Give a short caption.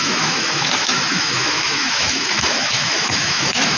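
Footsteps on a dirt forest trail.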